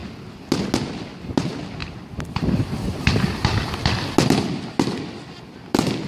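Aerial firework shells bursting: about a dozen sharp bangs at irregular intervals, each followed by a low rumbling echo.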